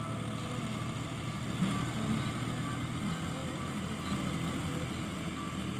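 Tractor diesel engine running steadily under load as it drags a rear levelling blade through loose soil.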